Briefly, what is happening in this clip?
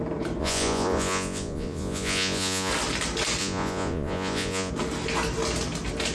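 Knife sawing through a thin baked sponge cake on parchment paper in a metal baking tray: a long run of quick scraping clicks.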